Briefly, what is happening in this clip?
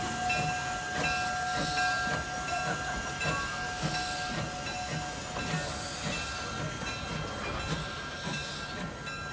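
Steam-hauled passenger train rolling slowly past: the caboose and coaches' wheels knock over the rail joints, with steam hissing from the coal-fired 0-4-0 tank locomotive ahead.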